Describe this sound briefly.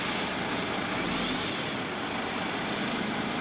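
Fire truck diesel engines running as the aerial platform truck pulls out, a dense steady engine noise throughout.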